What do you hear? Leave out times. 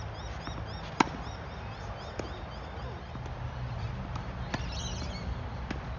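Tennis ball being struck and bouncing.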